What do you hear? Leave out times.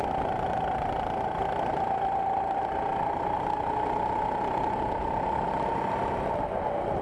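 Go-kart engine running hard at high revs over a heavy low rumble.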